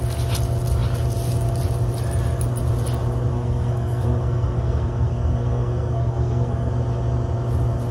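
Two Cavalier King Charles spaniels tugging over a toy in dry leaves: light rustling and clinking in the first few seconds and again near the end. Under it runs a steady low hum with a few steady tones above it, from an unseen machine.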